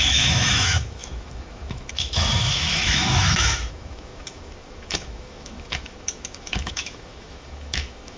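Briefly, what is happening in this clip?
Food being cut on a wooden cutting board: a string of sharp knocks.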